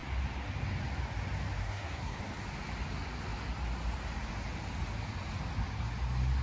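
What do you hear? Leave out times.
Road traffic on a wet road: steady tyre hiss with the low rumble of passing cars.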